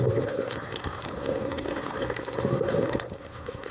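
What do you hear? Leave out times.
Underwater water noise picked up by a submerged camera.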